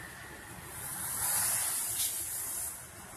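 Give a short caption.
Diesel engines of pneumatic-tyre road rollers, one a Sakai, running as the rollers work back and forth over fresh asphalt.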